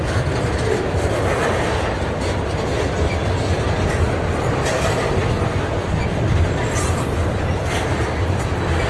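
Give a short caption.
Freight train of tank wagons rolling past close by: a steady rumble of steel wheels on rail with repeated clacking as wheels cross rail joints.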